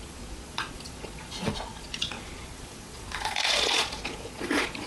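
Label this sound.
chewing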